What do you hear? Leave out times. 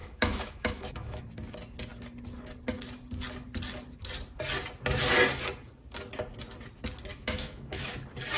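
Metal palette knife scraping and smearing thick, wet watercolor paste across a glass slab in repeated strokes, with a few louder, sharper scrapes. This is the paint being mixed and worked smooth.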